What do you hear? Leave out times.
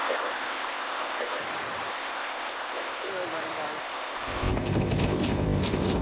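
Steady rush of a fast-flowing river over rocks.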